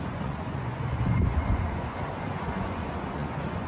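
Steady low rumble of outdoor background noise with wind on the microphone, and a single bump about one and a half seconds in.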